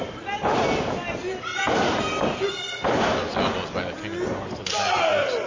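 Impacts in a pro wrestling ring: three heavy thuds about a second apart, with men's shouting voices between them.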